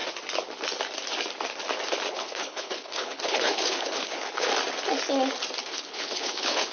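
Wrapping paper crinkling and rustling continuously as it is folded and pressed around books by hand. A brief voice sound comes in just before five seconds in.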